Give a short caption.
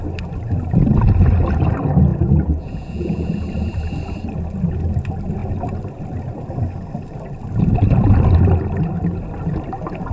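Scuba regulator breathing heard underwater.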